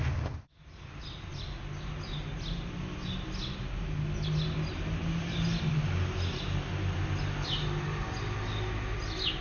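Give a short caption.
Small birds chirping repeatedly.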